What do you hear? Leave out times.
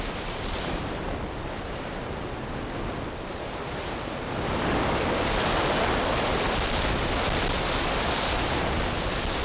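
Heavy wind buffeting on a helmet camera's microphone during a fast ski descent, mixed with skis running over groomed snow.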